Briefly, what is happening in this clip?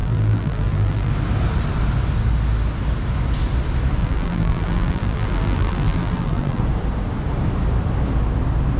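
City street traffic: car and bus engines running past in a steady low rumble with tyre noise.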